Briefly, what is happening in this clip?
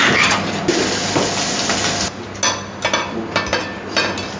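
Kitchen utensil sounds.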